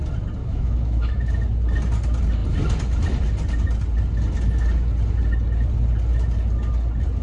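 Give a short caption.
Interior sound of a diesel double-decker bus pulling away.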